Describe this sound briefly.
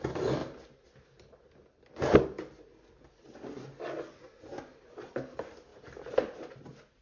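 Cardboard box being opened: tape on the lid slit and torn.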